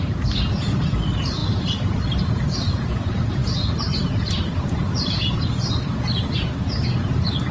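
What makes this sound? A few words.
bird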